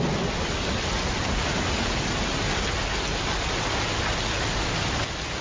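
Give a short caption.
Steady heavy rain, with two long rolls of low rumbling thunder.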